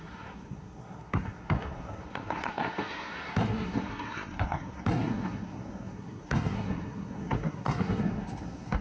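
Aerial firework shells bursting overhead: a run of about a dozen sharp bangs at uneven intervals, some close together in pairs.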